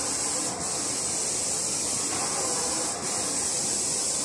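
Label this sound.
paint sprayer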